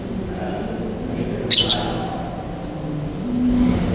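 Two short, high-pitched chirps close together from a small cage bird, a little under two seconds in, followed by a person laughing briefly.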